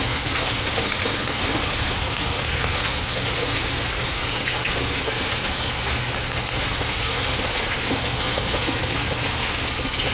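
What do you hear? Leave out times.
Steady rain: a constant hiss dotted with many small drop ticks, with a low hum underneath.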